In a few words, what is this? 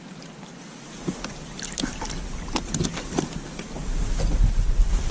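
kayak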